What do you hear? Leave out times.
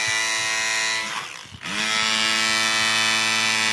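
A few sharp snips of pliers cutting wire.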